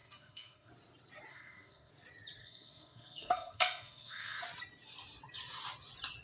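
Eating sounds: a spoon knocking sharply against a stainless steel bowl just before three and a half seconds in, with soft slurping and chewing of hot chicken around it. A steady high insect trill, like crickets, runs underneath.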